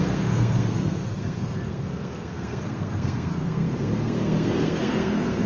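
Steady traffic noise: a continuous rumble of vehicle engines with a broad hiss over it.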